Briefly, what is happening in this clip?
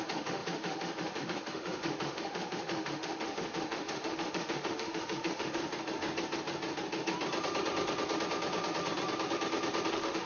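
CNY E900 embroidery machine stitching: a fast, steady chatter of needle strokes.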